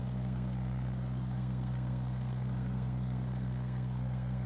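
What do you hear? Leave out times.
Construction machinery engine running steadily with a constant low drone.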